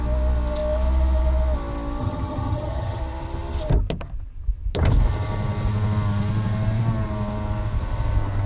Sound effects > Vehicles
Ford 115 T350 - Window up and down
Ford, FR-AV2, T350